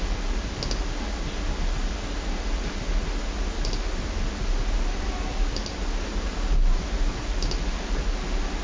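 Computer mouse clicking, about five faint clicks spaced roughly two seconds apart, over a steady low hum.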